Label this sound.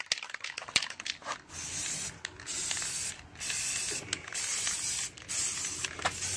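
spray paint can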